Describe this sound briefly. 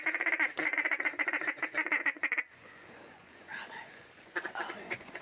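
Hunter's duck call blown close by in long runs of rapid quacks.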